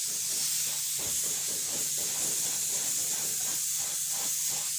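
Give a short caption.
Compressed-air paint spray gun hissing steadily as it lays down a thin coat of epoxy primer, with a faint steady low hum underneath. The hiss starts abruptly.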